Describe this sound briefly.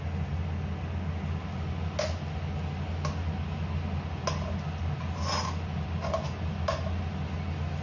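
A metal ladle clinking and knocking against a wok now and then as food is stirred in oil, over a steady low hum.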